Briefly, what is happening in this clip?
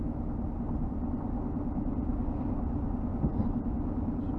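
Steady road noise inside a vehicle cruising at highway speed: tyre rumble and engine hum with a constant drone.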